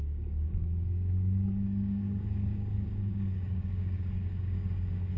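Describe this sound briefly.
Motorboat engine running under way, heard from on board over the rush of water and wind.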